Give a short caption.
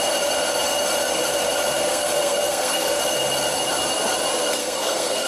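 A round carbide insert cutting the face of a cast-iron brake disc on an old bench lathe, making a steady rumbling chatter with a ringing whine: the vibration in the cut that the owner is listening for.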